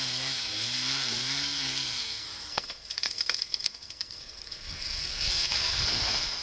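Gas chainsaw running and revving, its pitch rising and falling as it cuts. About two and a half seconds in there is a run of sharp cracks and snaps, then a louder rushing crash that peaks near the end, as a tree comes down through branches.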